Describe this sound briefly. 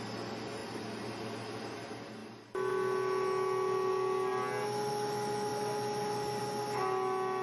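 CNC lathe machine noise: a steady mechanical running sound.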